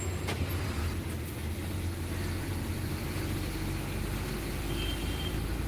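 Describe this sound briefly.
Engine of a road vehicle running steadily under way, with road noise.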